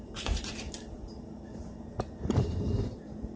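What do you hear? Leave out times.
Kitchen oven door clicking and being pulled open.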